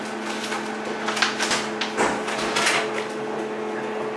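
Plastic bags rustling and light knocks as packs are handled at a stainless-steel chamber vacuum sealer, a string of short separate noises over a steady low hum.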